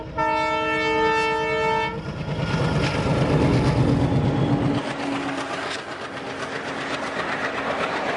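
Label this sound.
train horn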